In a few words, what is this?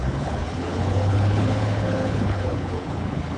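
forklift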